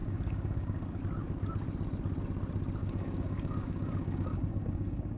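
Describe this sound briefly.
The outboard motor of a small inflatable boat running steadily.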